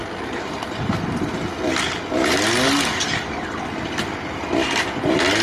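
A small engine revved in repeated bursts about every three seconds, each burst falling back in pitch, idling between them.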